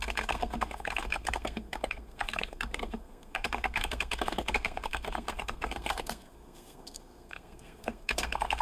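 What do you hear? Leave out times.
Steady fast typing on a modded Happy Hacking Keyboard with Topre electrocapacitive switches: 55 g rubber domes, Novatouch sliders, Hypersphere silencing rings and PBT keycaps, a dense run of keystrokes.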